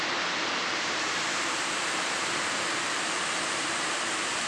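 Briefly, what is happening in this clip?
Heavy rain pouring down, a loud, steady, even rush.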